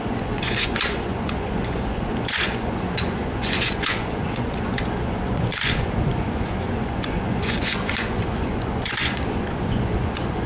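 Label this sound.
camera shutter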